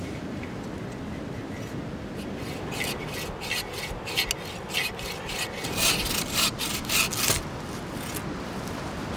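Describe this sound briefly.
Agawa Canyon folding bow saw cutting through a birch trunk.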